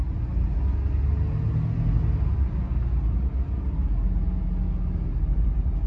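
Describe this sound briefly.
Volvo B8RLE bus's diesel engine and running gear heard from inside the passenger saloon.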